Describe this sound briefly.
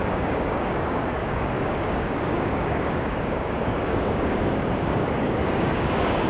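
Ocean surf breaking and washing up a sandy beach: a steady rush of waves that swells and falls, with a stronger wash late on.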